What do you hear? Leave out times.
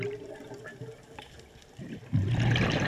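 Scuba diver breathing through a regulator underwater.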